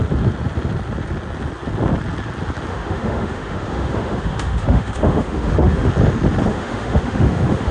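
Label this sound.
bicycle riding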